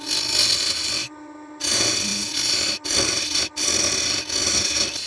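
A turning tool cutting wood on a spinning lathe: scraping cutting passes about a second long, broken by short breaks, with shavings flying. A steady hum from the lathe runs underneath.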